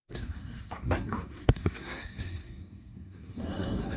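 Light clatter of steel plates and bowls as a meal of puri and chickpea curry is eaten by hand: a few sharp clicks and knocks, the loudest about one and a half seconds in.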